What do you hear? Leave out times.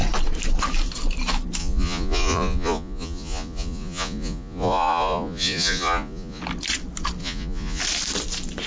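Close-miked chewing of crispy fried chicken nuggets.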